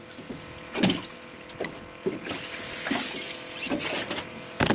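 Knocks and scrapes of a landing net and a freshly caught striped bass being handled in an aluminum boat, several separate bumps with rustling between, the sharpest near the end.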